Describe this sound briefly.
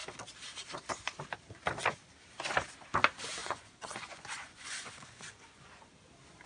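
Glossy paper DVD insert leaflet being handled and unfolded by hand: a series of brief, irregular rustles and crinkles.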